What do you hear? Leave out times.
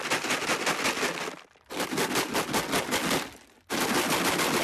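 Plastic jug filled with rocks being shaken hard.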